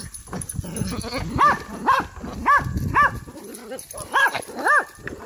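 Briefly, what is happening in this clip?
A fainting-goat buck in rut calling while he courts a doe: about nine short, yelping calls that rise and fall in pitch, mostly in quick pairs, with low rustling from the goats moving on the dry leaves.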